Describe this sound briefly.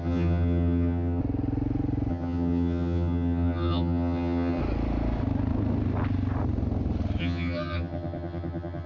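Motorcycle engine running with an even pulsing beat.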